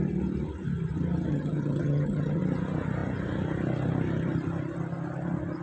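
Steady low engine rumble with a constant hum, running evenly throughout.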